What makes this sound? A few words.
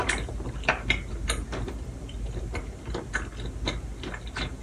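clicks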